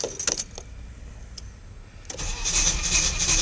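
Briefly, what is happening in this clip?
Keys jingling and clicking at the ignition.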